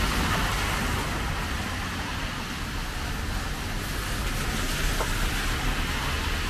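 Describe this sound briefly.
Road traffic on a rain-soaked street: cars driving past with tyres hissing on the wet asphalt over a low rumble.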